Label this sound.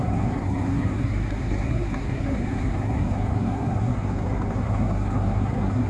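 truck engine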